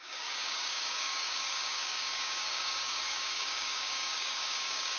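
Cordless drill starting up and then running at a steady speed, boring a hole into the wooden butt stock of an air rifle.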